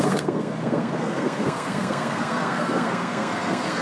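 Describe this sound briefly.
A steady mechanical noise with occasional knocks.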